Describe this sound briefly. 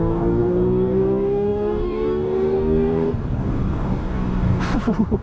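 Aprilia Tuono 660's parallel-twin engine accelerating hard under the rider.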